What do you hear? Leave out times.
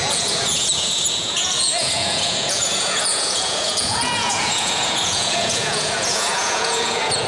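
Basketball being dribbled and bouncing on a wooden gym floor during a game, with voices of players and onlookers calling out throughout, echoing in a large hall.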